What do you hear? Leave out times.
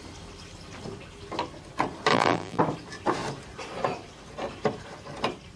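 Light wooden clicks and knocks as a thin wooden strip is worked loose and pulled out from inside an antique wooden box.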